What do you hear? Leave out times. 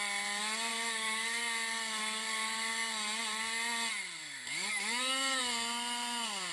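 Chainsaw cutting pine at full throttle in three long runs, dropping back to idle between them. The engine pitch dips and climbs again several times during the cuts.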